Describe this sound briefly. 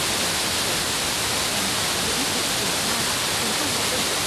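Steady FM radio static: an even hiss from a receiver tuned to a very weak, distant signal on 56.4 MHz, with the faded station lost in the noise during long-distance F2-layer reception.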